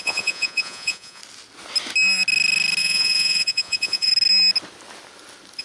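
Handheld metal-detecting pinpointer searching a dug hole: a run of quick high beeps, then, about two seconds in, a steady high beep with a low buzz under it for about two and a half seconds, the sign that it is right on a metal target. Soft rustling of a gloved hand in sandy soil between the beeps.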